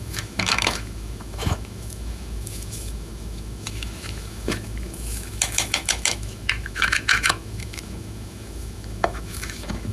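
Hands working a plastic container over a glass bowl of slime ingredients: a quick run of sharp clicks about halfway through, then a short crackling cluster, with a brief rustle about a second in.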